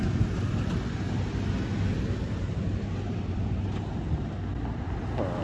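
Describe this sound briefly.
Road traffic on a city street: cars driving past.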